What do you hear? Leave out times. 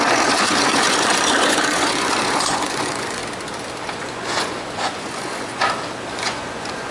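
Mountain bikes riding on a dirt trail: tyres crunching over gravel with clicks and rattles from the bikes.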